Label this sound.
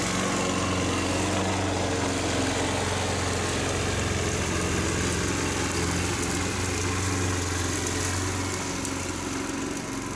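lawn mower engine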